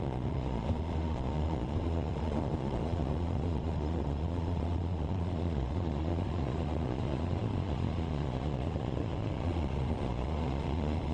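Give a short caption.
Steady low engine drone and road noise of a vehicle driving at speed.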